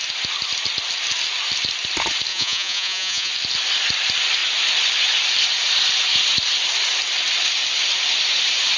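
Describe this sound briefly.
Heavy rain pouring down steadily in a dense, even hiss, with scattered sharp taps.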